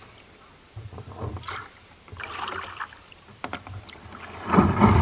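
Sea kayak paddle strokes swishing through shallow water, twice. Near the end comes a much louder, rough rushing of water and hull as the kayak runs into the shallows.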